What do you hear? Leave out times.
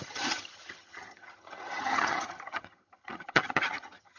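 Red plastic berry-picking scoop working blueberries: leafy rustling and scraping.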